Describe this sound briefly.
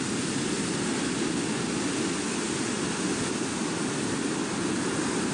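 Breaking surf and whitewater: a steady rushing noise of the waves, with no single crash standing out.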